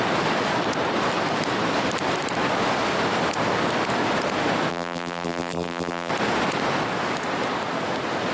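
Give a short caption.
Steady rushing of the Dōshi River, a clear mountain river, with scattered faint ticks.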